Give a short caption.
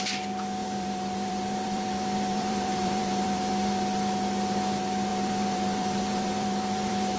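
Electric blower motor of a diesel foundry burner's service cart running with a steady hum on several fixed pitches.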